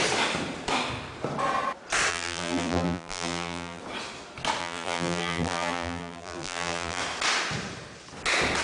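Repeated thuds of punches and hand strikes landing on a sparring partner in protective headgear, in quick, irregular flurries.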